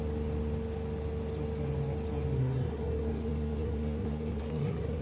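Steady machine hum: a constant mid-pitched tone over a low drone, unchanging throughout.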